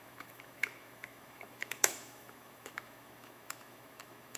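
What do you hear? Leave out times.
Small, scattered clicks and ticks of a screwdriver working a screw into a plastic plug housing and of the plug being handled.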